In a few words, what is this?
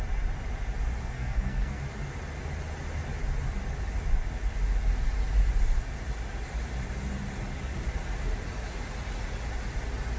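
car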